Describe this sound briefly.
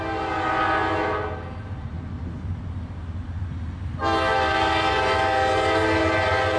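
A diesel freight locomotive horn sounds a short blast.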